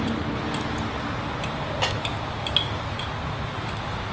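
Steady low background rumble, with scattered faint clicks and ticks of eating: chewing mouth sounds and a fork on a plate, one small ringing tick near the end.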